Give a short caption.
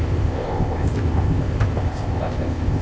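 Meitetsu electric commuter train running along the track, heard from inside the front car: a steady low rumble of wheels on rail, with scattered clicks as the wheels pass rail joints.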